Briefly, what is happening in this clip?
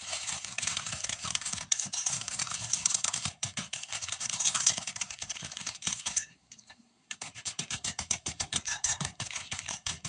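Small wire whisk beating a thin liquid batter in a white bowl, its tines clicking and rattling fast against the bowl's sides.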